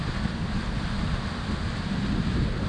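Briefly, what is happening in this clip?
Foaming whitewater rushing along a sit-on-top kayak as it surfs a broken wave, with wind buffeting the microphone.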